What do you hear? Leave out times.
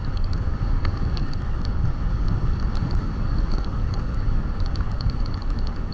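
Motor scooter riding along a road: steady wind buffeting on the camera's microphone with low road rumble and scattered small rattles and ticks, and a faint steady high whine underneath.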